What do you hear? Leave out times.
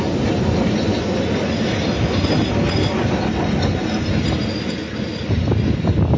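Several coupled class 125.8 electric locomotives rolling past close by as one train.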